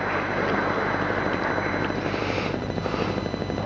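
Light audience applause in a large hall: many hands clapping in a steady patter that eases slightly near the end.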